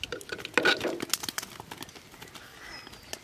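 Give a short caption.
A caught fish slapping and splashing as it goes into a plastic jar of water.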